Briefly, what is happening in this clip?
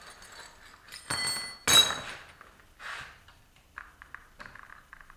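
Metal hand tools clanking and clinking against a concrete floor.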